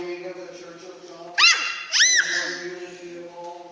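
Church organ holding sustained chords, broken about one and a half and two seconds in by two loud, short squeals, each sweeping up and then back down in pitch.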